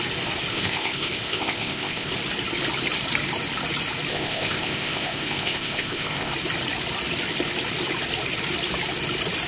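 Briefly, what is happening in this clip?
Small mountain valley stream trickling and babbling over and between granite rocks, a steady continuous water sound.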